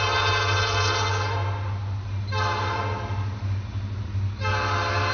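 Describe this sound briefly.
Norfolk Southern diesel locomotive sounding its horn in three blasts, long, short and long.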